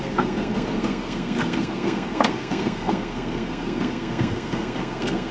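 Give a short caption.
Steady hum of a car idling with the air conditioning running, heard inside the cabin, with paper crinkling and rustling in the hands several times.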